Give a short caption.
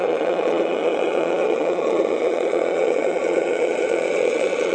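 Motors of radio-controlled model construction machines running steadily.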